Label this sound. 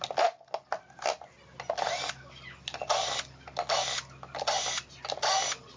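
cordless drill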